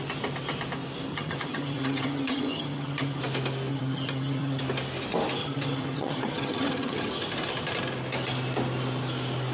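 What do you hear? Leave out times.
Wood wasps buzzing as they fly around a hole-riddled log, a low hum that comes and goes, with many irregular sharp ticks and clicks. Faint high bird chirps now and then.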